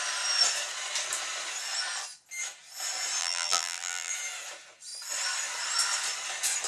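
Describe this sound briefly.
Huina Kabolite K966 1:14 RC hydraulic wheel loader's electric motors running with a high whine as it drives and works its bucket.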